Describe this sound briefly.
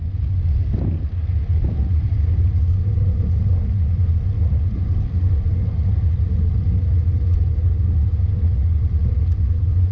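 Wind buffeting the microphone of a camera riding along on a moving road bike: a loud, steady low rumble.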